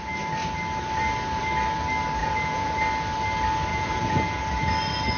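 Railway level-crossing warning alarm sounding: a steady tone with a higher beep repeating about twice a second. A low rumble builds under it near the end as a train approaches.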